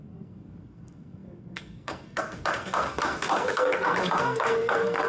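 Small group applauding, starting suddenly about two seconds in after a quiet pause.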